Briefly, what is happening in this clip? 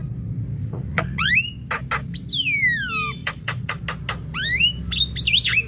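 Javan myna (jalak kebo) singing: a run of sharp clicks.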